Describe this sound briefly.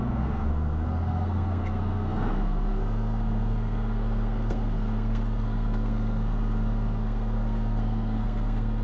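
John Deere tractor's diesel engine running steadily under load as it pulls a five-bottom moldboard plow through the soil, heard from inside the cab.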